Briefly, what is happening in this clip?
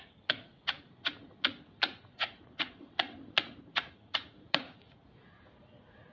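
Wooden pestle pounding chopped onion, green chillies and peppercorns in a stone mortar.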